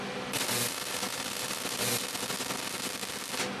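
Solid-state Tesla coil discharging in continuous (non-staccato) mode: a harsh, crackling hiss that starts about half a second in, holds steady for about three seconds and cuts off suddenly.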